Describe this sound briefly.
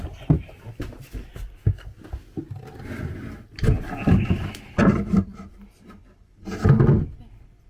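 A wooden floor panel in a boat cabin is handled with a hand suction-cup lifter: scattered clicks and wooden knocks.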